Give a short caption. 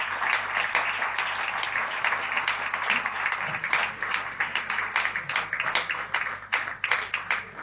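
Audience applauding, many people clapping without a break.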